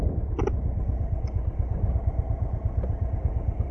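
Royal Enfield Continental GT motorcycle engine running slowly or idling with a low, even beat, with a short click about half a second in.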